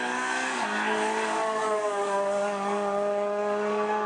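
Renault Clio 3 Cup race car's two-litre four-cylinder engine running at high revs as the car passes close by, its pitch dropping sharply about half a second in and again near the end.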